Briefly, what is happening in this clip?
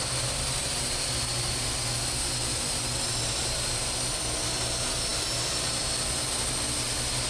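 Parrot AR.Drone 2.0 quadrotors flying: their electric motors and propellers give a steady high-pitched whir, which swells slightly in loudness now and then.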